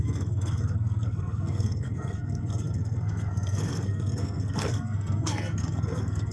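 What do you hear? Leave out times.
Motorcycle tricycle's engine running steadily while riding along, with scattered knocks and rattles from the vehicle's body.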